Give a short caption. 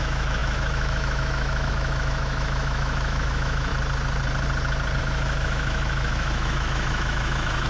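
Kubota L6060 tractor's four-cylinder diesel engine idling steadily.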